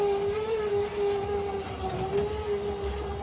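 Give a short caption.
Ghost train car rolling along its track with a low rumble, under one steady droning tone that wavers slightly in pitch.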